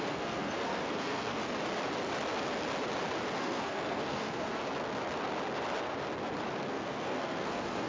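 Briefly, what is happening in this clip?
Steady wind rush on the microphone of a moving motorcycle, with the motorcycle's engine and tyre noise mixed in underneath.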